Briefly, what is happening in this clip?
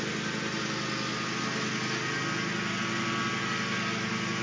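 Stand-on commercial lawn mower's engine running steadily under load as it cuts thick, overgrown grass.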